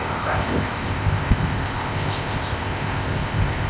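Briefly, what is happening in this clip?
Outdoor football-pitch ambience: a steady low rumble of wind on the microphone under faint, distant shouts of players.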